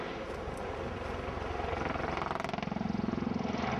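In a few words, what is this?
jet aircraft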